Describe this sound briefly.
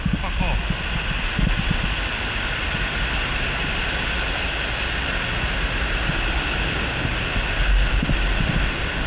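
Steady city traffic noise heard from a moving bicycle: engines and tyres with low wind rumble on the camera microphone.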